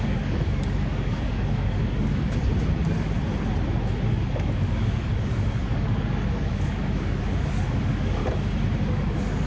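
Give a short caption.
Steady outdoor background noise: a loud low rumble under a fainter hiss that runs on evenly, with no distinct knocks or voices.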